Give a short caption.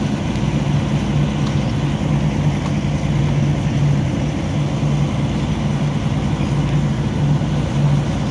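Vehicle engine idling steadily with a low, even hum.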